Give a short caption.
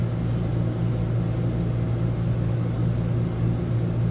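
Steady low mechanical hum with a light hiss over it, unchanging throughout.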